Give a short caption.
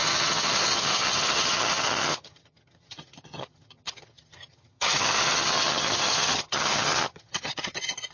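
MIG welder laying welds on a bolt held against a steel plate.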